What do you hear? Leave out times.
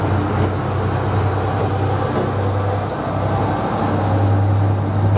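ET122 Setsugekka diesel railcar moving off along the platform: a steady low engine hum under the rolling of its wheels, with a few light clicks.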